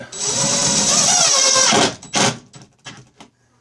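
Cordless drill-driver running for about two seconds to drive a number 8 pan-head sheet metal screw through a steel shelf bracket into particle board shelving, then stopping. A short second burst follows to snug the screw down without stripping it.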